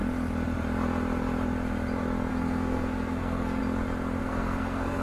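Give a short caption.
Motorcycle engine running at cruising speed, heard from the rider's seat, under a steady low rumble.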